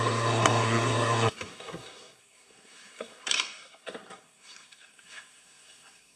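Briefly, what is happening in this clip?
A bench drill press drilling through a steel angle-iron piece.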